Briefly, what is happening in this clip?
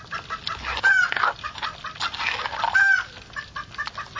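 Farmyard poultry calling over and over.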